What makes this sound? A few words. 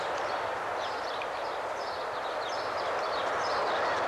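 animal chirps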